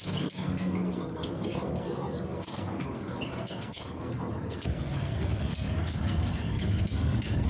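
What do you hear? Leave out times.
Balisong (butterfly knife) being flipped open and closed, its handles and blade clicking and clacking against each other in quick irregular runs.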